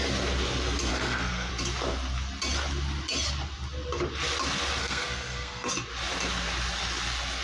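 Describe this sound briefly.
Water poured into a hot kadai sizzles.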